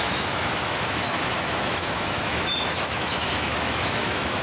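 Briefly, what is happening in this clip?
Steady outdoor background hiss with scattered light clicks and knocks of white PVC pipe pieces and fittings being handled and pushed together.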